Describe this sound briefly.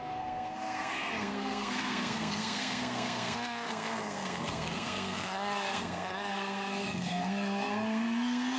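Hillclimb race car's engine under hard acceleration, its revs climbing and dropping again and again as it shifts through the gears and lifts for the bends.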